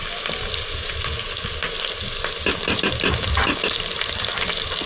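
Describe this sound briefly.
Diced onions frying in a steel pot.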